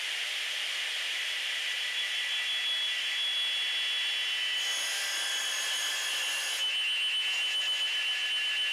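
Dimension saw (panel saw) running at full speed with a loud, steady high whine, just after spinning up. For about two seconds around the middle, extra high ringing tones join in as the blade cuts across the end of a board.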